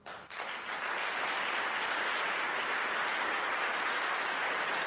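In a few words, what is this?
applause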